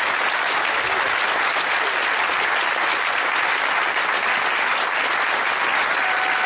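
Audience applauding steadily after a cabaret performance: dense, even clapping from a seated crowd of a few dozen people.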